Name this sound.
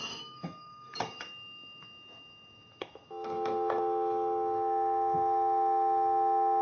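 payphone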